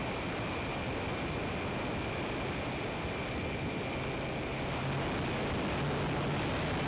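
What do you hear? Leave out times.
Motor and spinning propeller of a powered model glider heard from on board in flight: a loud steady drone with a constant low hum over rushing air noise.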